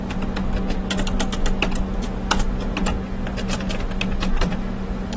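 Typing on a computer keyboard: irregular keystroke clicks, several a second, over a steady low hum.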